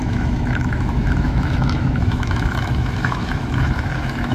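Diesel engine of a semi-truck running at low speed while the tractor-trailer slowly reverses, a steady low drone.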